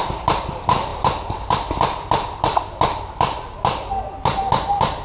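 Paintball marker firing a steady string of sharp shots, about three a second.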